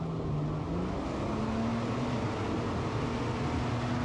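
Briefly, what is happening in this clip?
Toyota Land Cruiser engine pulling hard up a muddy climb, revs rising and falling as the throttle is worked.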